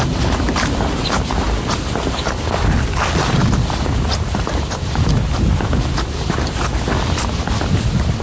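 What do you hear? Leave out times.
Footsteps of a person walking over sand, grit and stone slabs, an irregular series of short steps.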